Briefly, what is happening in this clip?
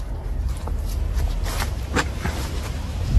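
Scattered light clicks and knocks of a quick-release bar clamp being worked and tightened onto a long wooden handle blank on a wooden workbench.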